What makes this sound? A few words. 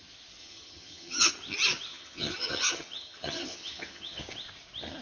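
pig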